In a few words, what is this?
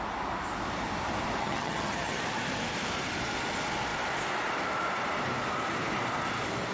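freight train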